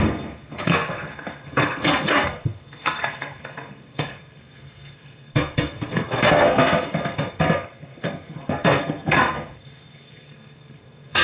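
Bowls and pans clattering as they are washed by hand at a kitchen sink: irregular clinks and knocks in bursts with short pauses, and a short louder burst about eleven seconds in.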